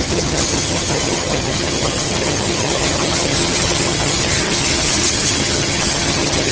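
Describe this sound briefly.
Freight train cars (tank cars, covered hoppers, autoracks and boxcars) rolling past at speed: a steady rumble of steel wheels on rail with a clickety-clack over the rail joints.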